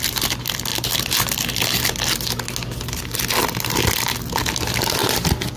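Foil trading-card pack wrapper crinkling as it is torn open and peeled back off the cards, in a run of irregular crackles.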